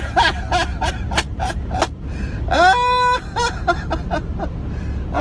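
A man laughing hard: a quick run of short breathy bursts, then two high-pitched squeals of laughter that rise and are held for about half a second each.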